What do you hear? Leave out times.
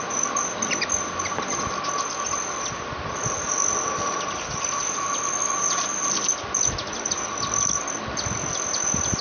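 Hummingbirds at a feeder: a high, thin buzzing trill that breaks off and starts again several times, mixed with quick, sharp chip notes.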